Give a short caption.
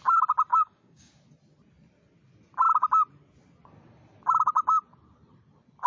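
Zebra dove (perkutut) singing.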